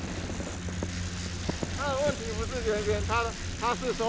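A faint, high-pitched human voice in short wavering phrases from about two seconds in, over a low steady rumble.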